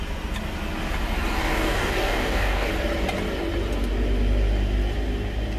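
Low steady vehicle rumble, with a vehicle passing by: a rushing noise swells about one and a half seconds in and eases off near the end.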